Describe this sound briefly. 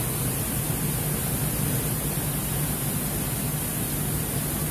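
Centrifugal dust-extractor fan running steadily: a loud, even rush of air through the ducting over a constant low hum.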